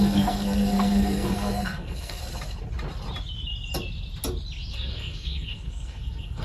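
ATLANT 45Y82 front-loading washing machine in its final rinse: the drum motor hums as it tumbles the load, then stops about one and a half seconds in and the drum rests. A few faint clicks and a short high chirp fall in the pause.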